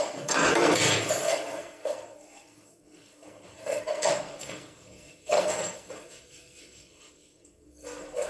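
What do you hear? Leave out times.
Kitchen utensils and containers handled on a counter.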